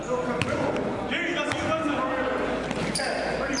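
A basketball bouncing a few times on a gym's hardwood floor, with players' voices echoing in the hall.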